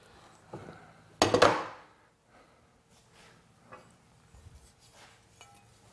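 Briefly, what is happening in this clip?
Hand tools being handled on lumber: a metal speed square and a spirit level knocked, set down and slid across wooden boards.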